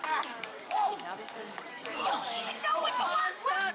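Overlapping voices from the performers and onlookers, cut through several times by short sharp clacks of a wooden quarterstaff striking a sword in staged combat.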